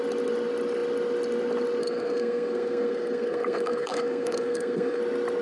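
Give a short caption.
Small clicks and light scraping from a cotton swab and small screwdriver working over an HO scale model locomotive's motor and frame, scattered and coming in little clusters, over a steady faint hum.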